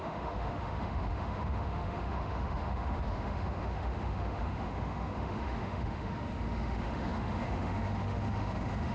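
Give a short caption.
JR Shikoku KiHa 32 diesel railcar pulling away from the station.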